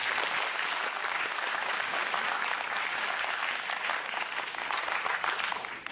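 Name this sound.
applause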